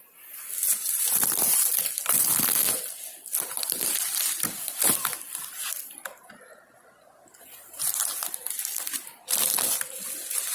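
Footsteps crunching on a forest floor of dry pine needles and twigs: a run of uneven steps, a short pause a little past the middle, then a few more.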